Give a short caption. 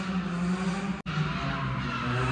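A car drifting: its engine revving up and down again and again while the tyres squeal.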